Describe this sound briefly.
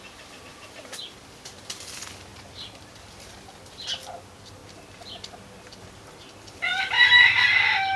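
Chickens settling on a tree roost.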